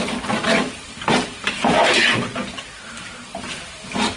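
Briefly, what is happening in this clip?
Tomatoes and green chillies sizzling in hot oil in a large metal pot.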